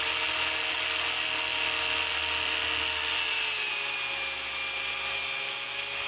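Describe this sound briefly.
PRIMERO electric circular saw cutting through a wooden board: a loud, steady motor and blade whine over the noise of the blade in the wood.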